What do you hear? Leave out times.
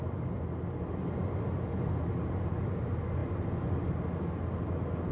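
Steady road and engine noise heard inside a car cruising at highway speed, mostly low-pitched.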